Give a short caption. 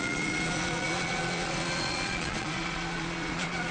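Porsche 911 race car's flat-six engine heard from inside the cabin.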